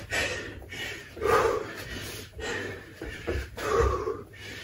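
A man breathing hard while exercising, with a forceful breath about every second and a bit.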